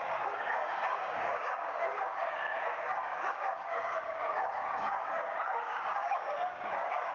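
Dogs barking and yipping repeatedly over a steady din of noise.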